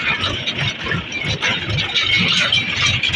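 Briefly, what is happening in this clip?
Farm tractor's diesel engine running at idle with an even knocking beat, over the rattle of loose sheet metal.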